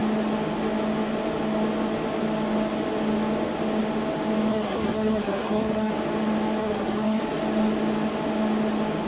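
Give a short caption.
A steady machine hum with a low held tone and a faint hiss, unchanging throughout, like a running ventilation fan or other workshop machinery.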